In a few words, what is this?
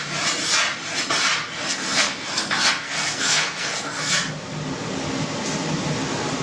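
knife cutting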